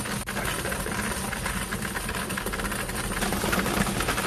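1979 Glory CP-9 coin counter counting coins: its motor hums steadily under a fast, continuous clatter of coins running through the mechanism and dropping out of the chute.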